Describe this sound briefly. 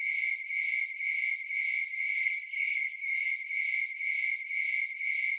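Crickets chirping: a high, shrill pulsing tone in a steady, even rhythm, with no other sounds.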